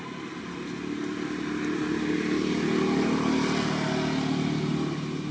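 Engine of a passing motor vehicle, growing louder to a peak about midway and then fading away.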